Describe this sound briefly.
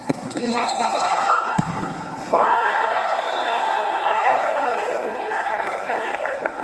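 Futsal ball kicks and bounces echoing around an indoor sports hall, with players' and onlookers' voices throughout.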